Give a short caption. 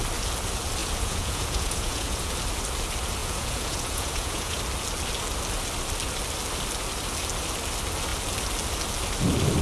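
Steady rain falling.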